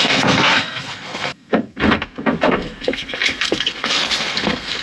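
A heavy bag set down in a van's load area with a thump, then a run of short knocks, clunks and clothing rustle as a person climbs into the van's driver's seat.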